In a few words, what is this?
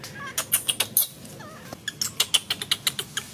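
monkey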